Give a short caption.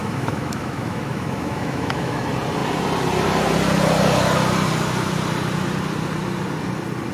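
A road vehicle passing by.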